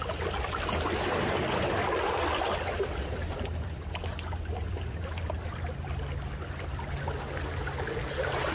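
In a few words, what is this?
waves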